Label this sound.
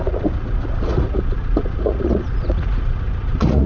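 vehicle engine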